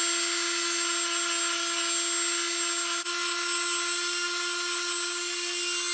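Electric random orbital sander running at a steady pitch while sanding the edges of a small oak handle block to round them over, with one brief dip about halfway through.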